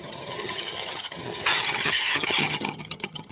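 Pull-back spring motors of two small plastic robot toys whirring as the toys run across a tabletop, their wheels scraping on the surface. The whirring grows louder for about a second near the middle.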